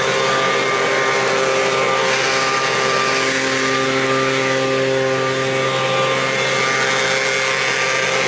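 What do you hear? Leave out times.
Poulan Pro 200 MPH handheld leaf blower's two-stroke engine running steadily while blowing, now running well with its loose cylinder head re-tightened and a fresh spark plug.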